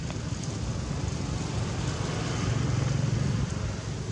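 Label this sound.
vehicle engine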